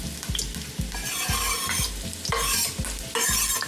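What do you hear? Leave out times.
Sliced mushrooms and onions tumbling off a wooden cutting board into a pan of hot butter and sizzling, with scattered clicks as pieces drop and a knife scrapes the board.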